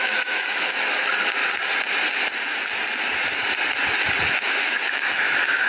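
Steady hiss and crackle of an old, worn recording of the azaan (Islamic call to prayer) in a pause between phrases. A held note of the muezzin's voice fades out about half a second in, and his chanting resumes near the end.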